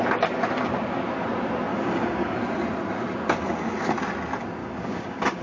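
Skateboard wheels rolling over pavement with a steady rumble, broken by several sharp clacks of the board, and a louder swell just before the sound cuts off suddenly near the end.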